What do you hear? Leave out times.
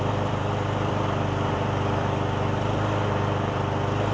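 Toro Super Recycler push mower's small single-cylinder engine running steadily after a new ignition coil and a carburettor clean.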